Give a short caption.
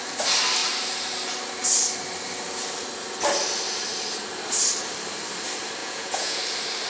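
Pneumatic bag-cutting machine running: a steady mechanical hum.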